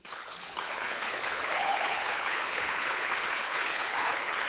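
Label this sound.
audience applause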